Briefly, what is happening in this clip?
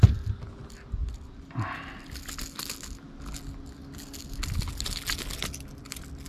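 Scattered clicks, small metallic jingles and rustles of a snook being unhooked from an artificial lure and released, over a faint steady hum.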